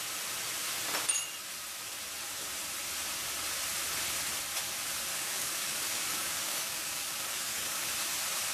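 Ground beef sizzling steadily in a stainless steel frying pan, a continuous even hiss. A short clink about a second in.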